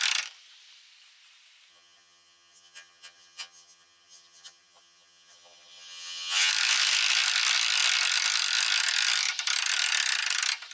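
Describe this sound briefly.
Hand-cranked boat winch ratcheting rapidly as it hauls a heavy load up a trailer ramp.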